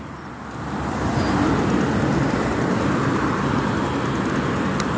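Wind rushing over a phone microphone carried on a moving bicycle, a steady low rumble that builds about a second in.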